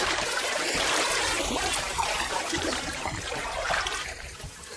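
River water splashing and sloshing against the side of a boat as a piraiba catfish is released by hand; the splashing dies down near the end.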